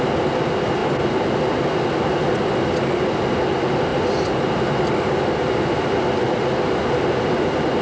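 Steady, loud flight-deck noise in a Boeing 747-200 on descent: the rush of air over the cockpit and the air-conditioning flow, with a faint steady high whine, through an early-1980s VHS camcorder microphone.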